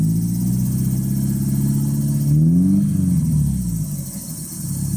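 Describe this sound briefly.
Subaru Impreza GH2's 1.5-litre flat-four engine free-revving through an aftermarket Fujitsubo Authorize S exhaust while the car stands still.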